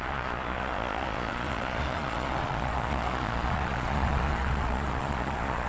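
Steady low rumbling outdoor noise, a little louder in the middle.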